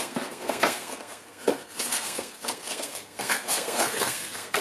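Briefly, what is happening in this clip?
Packing paper crinkling and cardboard packaging rustling and scraping as it is rummaged through and lifted out of a box, in quick, irregular rustles.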